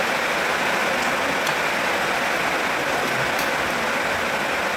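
Steady rushing background noise at an even level, with a few faint ticks.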